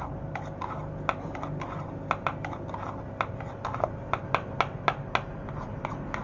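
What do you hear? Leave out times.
Metal spoon stirring wet catfish feed pellets in a plastic bowl.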